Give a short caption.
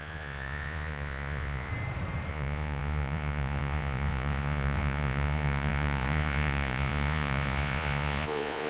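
Jet airliner engines: a whine rising in pitch as they spool up over a deep rumble that grows louder.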